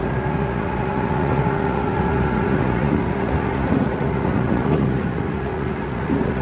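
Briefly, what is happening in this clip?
JR West 117 series electric train heard from inside the carriage at speed: a steady whine from its DC traction motors, several held tones over the rumble of the wheels on the track.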